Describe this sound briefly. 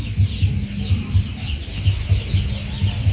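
Rural outdoor background: chickens clucking now and then over a steady high, fast-pulsing chirr and a low, uneven rumble.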